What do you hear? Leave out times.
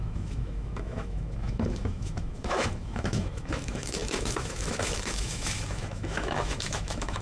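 Crinkling and tearing of the plastic wrapping of a trading-card pack being opened by hand.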